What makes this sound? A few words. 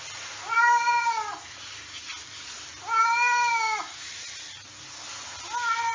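cat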